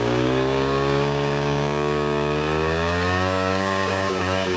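Turbocharged Loncin pitbike's single-cylinder four-stroke engine running at high revs. It holds a steady pitch, climbs a little past halfway, then drops away near the end.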